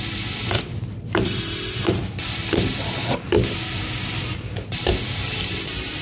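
Fluffy slime being poked and pressed by hand, giving short, sharp pops and squelches every half second to a second, the loudest about two and a half seconds in, over a steady low hum.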